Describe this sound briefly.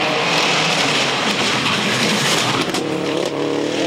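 Subaru Impreza WRC rally cars' turbocharged flat-four engines driven hard, the engine note rising and falling with throttle and gear changes as the cars pass.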